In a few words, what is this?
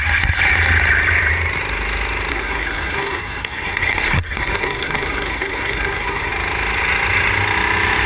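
go-kart engine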